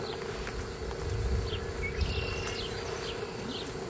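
Steady buzzing drone of insects, with a few short high chirps over it.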